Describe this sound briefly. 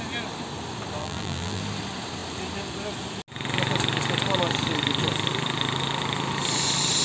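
Car engines idling close by, a steady low hum, with low, indistinct talk.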